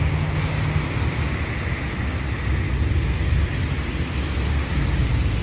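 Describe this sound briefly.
Diesel-electric locomotive of the SRT's QSY class approaching.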